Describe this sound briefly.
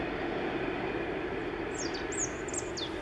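Freight train rolling away on the line.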